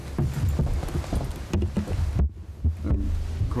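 Irregular dull low thumps and knocks with rustling, picked up close by courtroom desk microphones as a man gets up from his chair. The sound cuts out completely for a moment about halfway through.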